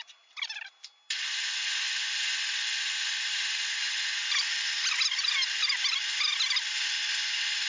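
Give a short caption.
A few short squeaks as a drill-press chuck is tightened.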